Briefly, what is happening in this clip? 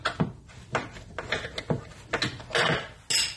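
Claw hammer striking a tool held against a concealed hinge on a wooden cabinet door, knocking the existing hinge out.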